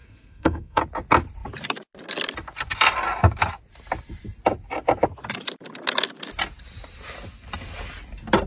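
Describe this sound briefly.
A screwdriver working screws out of a VW T5 Transporter's plastic glove box and dash trim, with scattered small clicks, scrapes and metallic rattles and short quiet gaps between them.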